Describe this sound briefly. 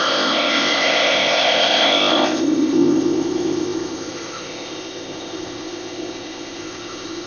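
The two in-series vacuum motors of an Ashbys 250 psi Enforcer carpet cleaning machine, switched on one after the other: the first already running with a steady whine.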